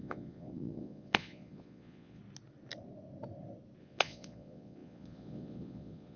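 Waldläufer XXL bushcraft knife chopping into a spruce stick laid on a tree stump. There are two loud, sharp chops about three seconds apart, with several lighter knocks and taps of the blade on the wood between them.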